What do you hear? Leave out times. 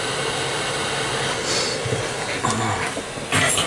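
Steady whir of a fan with a low hum on the repair bench.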